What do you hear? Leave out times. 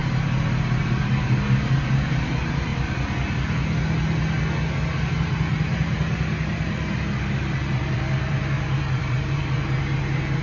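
2015 Ford F-250's 6.7 L Powerstroke V8 turbo-diesel idling steadily through its 4-inch exhaust.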